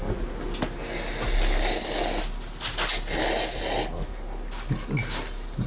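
Rustling and rubbing noises, in two stretches of about a second each near the middle, with a few soft knocks.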